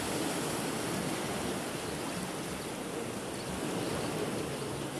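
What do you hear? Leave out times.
Small sea waves washing in over sand and against the rocks of a boulder seawall: a steady rush of surf that swells and eases.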